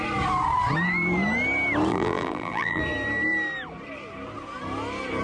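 A car's tyres screeching in two long squeals, each about a second, as it spins donuts, with the engine revving up beneath the first. Crowd voices and shouts are mixed in.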